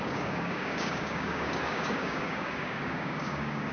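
Steady street traffic noise: an even haze of road noise with a low engine hum underneath.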